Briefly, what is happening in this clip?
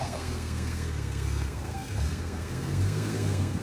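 Small pickup truck engine running at low revs as the truck drives in slowly, its pitch rising and falling a little as it manoeuvres.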